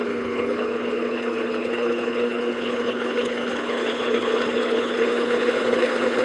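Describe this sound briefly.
Electric stand mixer running at low speed, its beater mixing a cocoa-coffee liquid into chocolate cake batter in a glass bowl: a steady motor hum.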